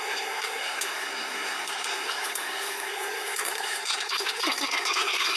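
Onion rings frying in a pan of oil, with metal tongs clicking against the pan; the crackle grows dense and busy from about three and a half seconds in. A steady hum of kitchen equipment runs underneath.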